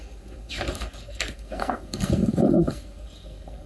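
Greyhound breathing and snuffling close to the microphone: a few soft, noisy huffs, the loudest about two and a half seconds in.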